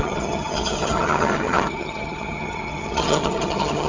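Benchtop drill press running, a small drill bit cutting through square steel tube as the feed handle is pulled down. Steady motor hum under the noise of the bit in the metal, which changes about two seconds in and grows louder near the end.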